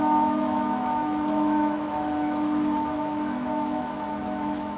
My Home - Whistle heard from 280 8th Avenue East, Owen Sound, Ontario
With Canada geese flying overhead on a rainy evening, the whistle is a welcomed visitor to the soundscape.
ON, Canada, 19 November 2016